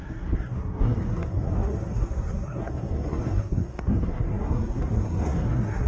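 Wind buffeting the microphone of a camera carried by a skier moving downhill, over the steady hiss of skis sliding on packed snow.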